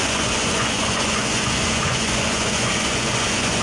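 Steady hiss of street-stall background, with a few faint light clicks about a second or two in as noodles are tossed by hand in a plastic bowl.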